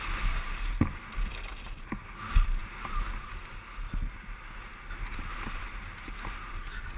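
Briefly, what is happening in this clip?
Mountain bike ridden fast downhill, heard from a helmet-mounted camera: tyres rolling over dirt, the bike rattling, and frequent sharp knocks from bumps, over a steady rush of wind on the microphone.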